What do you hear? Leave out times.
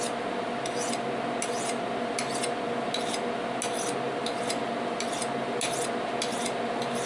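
Kitchen knife being honed on a honing steel.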